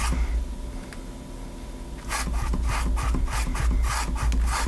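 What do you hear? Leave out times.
Stiff angular paintbrush scrubbing acrylic paint across a stretched canvas, the bristles rasping in runs of quick back-and-forth strokes with short pauses between them, as the meadow paint is smoothed and blended.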